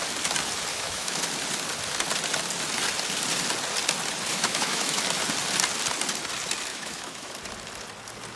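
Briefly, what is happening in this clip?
Broken plates of thin sea ice shifting against one another, clinking and tinkling in a dense stream of small clicks.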